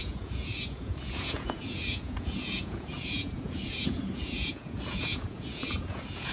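An insect calling in a steady rhythm of high, buzzy pulses, about five every three seconds.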